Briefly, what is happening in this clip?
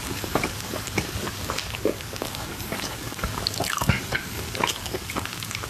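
Food sizzling on a tabletop grill plate, a steady hiss broken by many short crackles and clicks from the food being handled and eaten.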